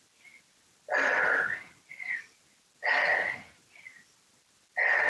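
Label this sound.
breathing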